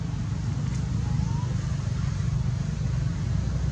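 Steady low rumble and hiss of outdoor background noise, with a faint short rising squeak about one and a half seconds in.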